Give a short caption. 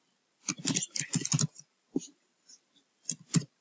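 Computer keyboard keys clicking as a command is typed.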